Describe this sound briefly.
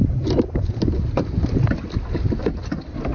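Wind rumbling and buffeting on the microphone, with irregular light clicks and knocks from fishing line and a small fish being handled over the boat's wooden deck.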